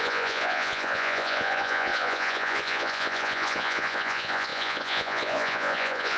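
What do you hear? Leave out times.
Theatre audience applauding steadily and loudly for the cast's bows.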